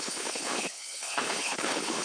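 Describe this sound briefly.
Angle grinder's abrasive disc grinding into sheet steel, a steady harsh whine and hiss.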